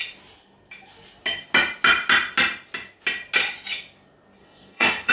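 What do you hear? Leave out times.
A metal knife clinking against the bottom of a glass oven dish while cutting a frittata.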